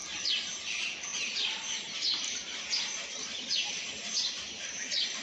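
A small bird chirping faintly in the background, short high chirps repeated about once a second over a low hiss.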